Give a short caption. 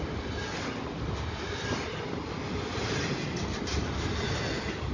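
A mixed freight train's cars rolling past at close range: a steady rumble of steel wheels on rail, with a repeated clickety-clack as the wheels cross rail joints.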